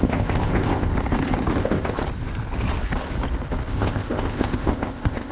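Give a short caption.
Wind buffeting the microphone and mountain bike tyres rolling over a dirt trail at speed, with many small knocks and rattles from the bike.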